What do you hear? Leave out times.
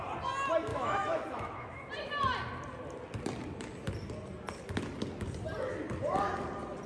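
Basketball being dribbled on a gym floor, repeated thuds and sneaker squeaks of a youth game, with shouting voices of players and spectators throughout.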